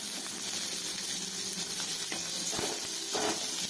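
Chopped onions, curry leaves and dals sizzling in hot oil in a steel kadai as they are stirred, with a few knocks of the spatula against the pan.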